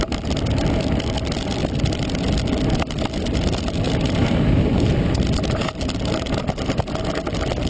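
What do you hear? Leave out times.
Mountain bike descending a rough dirt and gravel track at speed: a steady rush of wind on the camera's microphone, with a constant rattle and clatter of tyres and frame over loose stones.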